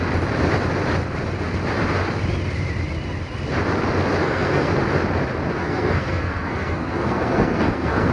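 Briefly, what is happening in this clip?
Wind rushing over the microphone of a camera on a moving bicycle, a steady noise that swells and dips.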